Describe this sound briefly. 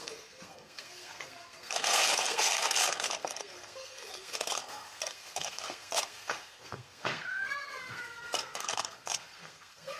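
Small hard epoxy resin aglets clicking and clattering against each other as they are handled by hand.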